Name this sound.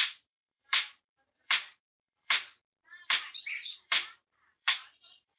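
hammer on anvil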